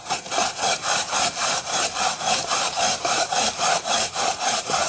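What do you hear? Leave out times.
Apple being grated by hand on a plastic grater lid over a glass container: continuous rasping, scraping strokes in a quick, even back-and-forth rhythm, broken by a few short pauses.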